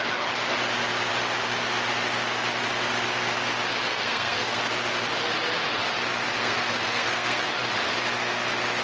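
CB radio receiver hiss (band noise) with a steady mains hum underneath. The operator puts the 60-cycle hum down to failing filter capacitors in a newly fitted amplifier.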